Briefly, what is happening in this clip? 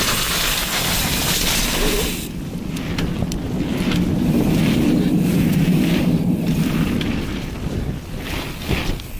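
Wind buffeting an action camera's microphone as a bicycle rolls over a wet, slushy pump track, with tyre noise and knocks from the bike over the bumps. The noise changes abruptly several times.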